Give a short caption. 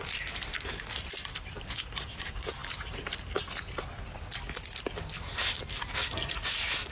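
Close-up mouth sounds of eating a bowl of hot and sour noodles: slurping noodles and chewing, a dense run of sharp wet smacks and clicks, over a low steady rumble.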